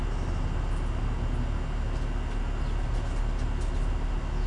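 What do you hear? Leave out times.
Steady outdoor background noise: a low rumble under a high hiss.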